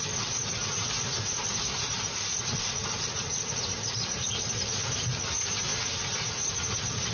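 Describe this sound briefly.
Grassland ambience: a steady high-pitched insect drone over an even hiss, with a few brief high chirps scattered through it.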